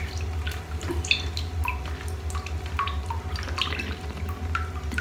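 Water dripping into a filled bathtub: faint, irregular plinks, two or three a second, over a low steady hum.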